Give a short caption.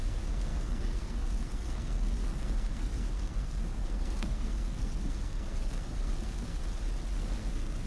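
Steady road noise inside a moving car on a rain-soaked expressway: a deep rumble from the tyres and road with a hiss of rain and spray over it.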